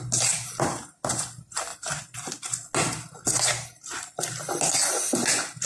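Metal fork stirring and scraping through chopped cabbage and beaten egg in a ceramic bowl, with irregular clinks and scrapes of the fork against the bowl.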